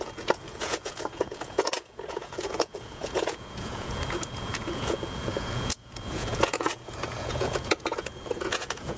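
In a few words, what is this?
drill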